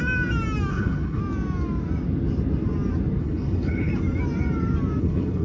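Steady low rumble of engine and air noise inside a Boeing 737-800's cabin as it taxis slowly. A high, wavering cry rises and falls over it twice, once at the start and again about three and a half seconds in.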